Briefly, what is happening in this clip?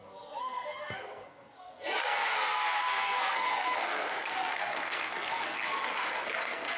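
Scattered shouts from players on the pitch.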